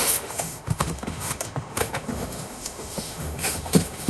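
Cardboard box and packing being handled: irregular rustling, scraping and light knocks as hands dig into a shipping box to pull out its contents.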